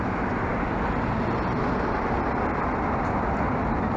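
Road traffic: cars driving past, a steady rumble of engines and tyres that grows slightly louder toward the end.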